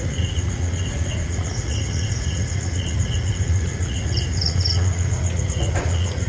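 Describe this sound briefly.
Crickets and other night insects calling: a steady high pulsing trill.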